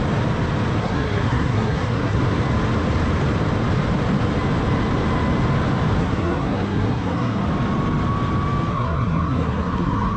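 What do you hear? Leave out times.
John Deere 6155R tractor's six-cylinder diesel running steadily under load while it pushes snow with a front-mounted plow. A high whine rides over the engine noise, drifting slowly up and down in pitch.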